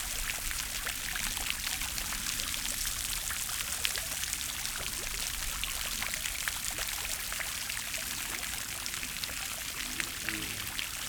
Back Ln, Malton, UK - fountainette ...
Scampston walled garden ... fountainette ... lavalier mics clipped to sandwich box ... plume of water blown by wind ...